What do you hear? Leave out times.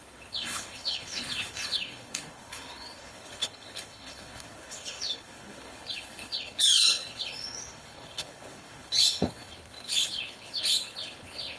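Birds chirping in the background.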